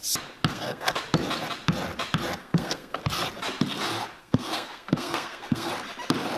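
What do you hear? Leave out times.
A brush scrubbing primer onto black rubber shoe soles.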